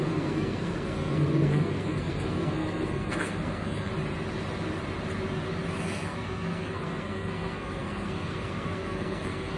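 Steady low droning hum over a bed of background noise, with a brief swell about a second in.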